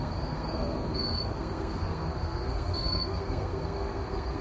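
Insects droning on one high steady note that swells to a louder pulse about every two seconds, over a steady low rumble.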